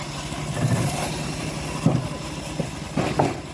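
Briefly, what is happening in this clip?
Homemade bandsaw sawmill running steadily while its band blade rips a log lengthwise into slabs.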